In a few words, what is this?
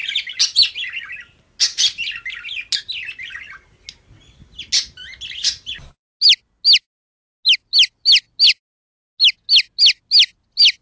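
kitten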